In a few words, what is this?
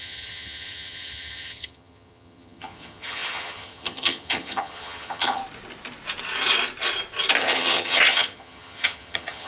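metal clinking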